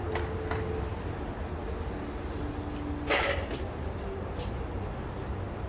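Outdoor city ambience: a steady low rumble with faint distant voices, a few light clicks, and one sharp knock a little past halfway.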